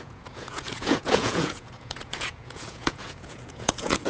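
Utility knife slitting the packing tape along a cardboard box's seam, with tape and cardboard tearing and crinkling in a run of short scrapes and clicks.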